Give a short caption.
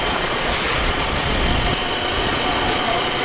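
Steady street traffic noise with a motor vehicle engine running.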